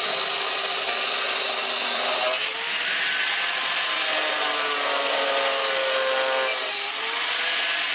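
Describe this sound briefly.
Angle grinder with a thin cutting disc cutting across a wooden plank. The motor runs continuously, its whine sagging and recovering in pitch as the disc is pressed into the cut, over the hiss of the disc on wood.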